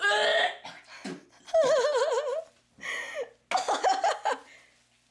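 A teenage boy gagging and retching into a plastic bag: several loud throaty heaves, one drawn out with a wavering pitch about one and a half seconds in.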